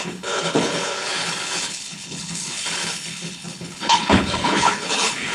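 Egg sizzling softly in a frying pan while a utensil scrapes and stirs it into an omelette, with one sharp knock from the pan about four seconds in.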